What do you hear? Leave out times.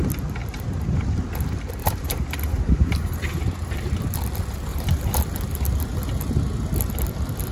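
Rumble and rattling clicks of a bicycle ridden over a bumpy sidewalk.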